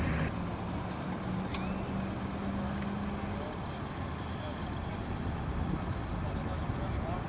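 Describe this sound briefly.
Road traffic and running vehicle engines with a steady low hum, and voices in the background. The sound changes abruptly several times.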